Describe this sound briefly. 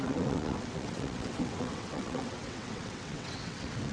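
Thunder rumbling over steady rain.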